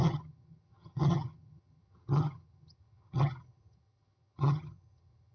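Male lion grunting five times, about a second apart, with the last grunt the faintest: the short grunts that close a lion's roaring bout.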